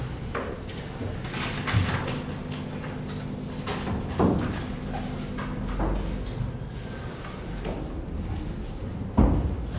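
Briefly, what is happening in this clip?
Meeting-room noise during a silent vote: scattered short knocks and clicks of people shifting at a table, over a steady low room background with faint murmured voices.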